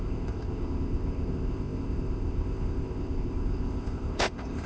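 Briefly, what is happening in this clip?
John Deere tractor engine running steadily, heard from inside the cab as the tractor wades through deep floodwater.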